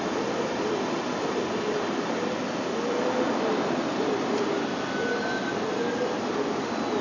Soundscapes > Urban
Splott - Ambience Plane Cars Birds - Railway Street
fieldrecording, splott, wales